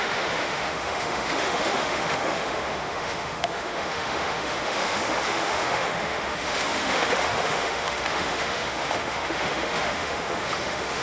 The Samangeum Seawall (새만금 방조제) was completed in 2006 and extends out into the West Sea. Arriving at night we could hear a constant, very dense and largely undifferentiated sound coming from activity out to sea although there were few lights visible on the ocean. The seawall is near the large port of Gunsan. A continuous recording was made, and various filters have been applied so as to explore aspects of the sound that was recorded.